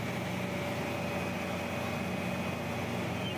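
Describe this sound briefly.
Truck-mounted borewell drilling rig running under load while drilling.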